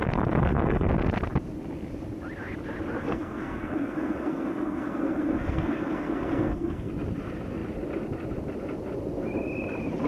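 Wind buffeting the microphone of a gravity kart running downhill, heavy for the first second and a half and then dropping suddenly to a steadier rush of wind and tyres rolling on asphalt. A short high-pitched squeal sounds near the end.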